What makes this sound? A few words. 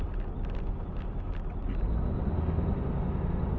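truck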